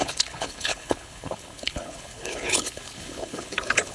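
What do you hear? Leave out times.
A person chewing crunchy mouthfuls of pounded cucumber salad close to the microphone, with many small irregular crunches and mouth clicks.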